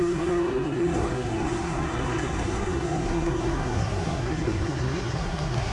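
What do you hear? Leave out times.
Radio-controlled model airplane's motor and propeller running steadily as a pitched hum, picked up on board with wind rushing over the microphone.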